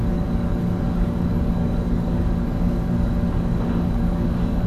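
Steady low electrical or mechanical hum with a low rumble underneath, the background noise of a hall, unchanging throughout.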